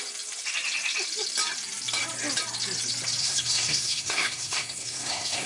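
Chopped garlic sizzling in hot oil in a metal wok, with a metal spatula scraping and tapping against the wok as it is stirred.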